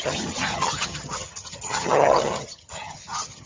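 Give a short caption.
A pack of dogs barking, yipping and whimpering at close range while they wrestle and crowd one dog.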